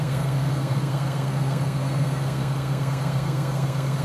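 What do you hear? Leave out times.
Steady low machine hum that does not change.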